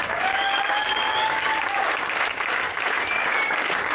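Theatre audience applauding steadily with dense clapping, with a few long held calls from the audience rising above it.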